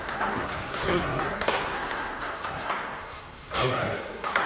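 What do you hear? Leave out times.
Table tennis ball clicking off rackets and table in a quick rally, the hits coming close together, with a few louder strikes that ring on briefly in the hall.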